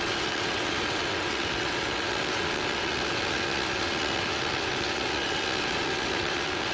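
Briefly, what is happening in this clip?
Engine running steadily under a broad, even rushing noise.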